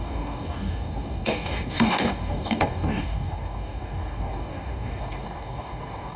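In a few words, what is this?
spoon and pot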